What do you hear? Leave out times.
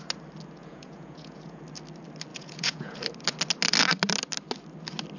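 Wide adhesive tape being pulled off its roll.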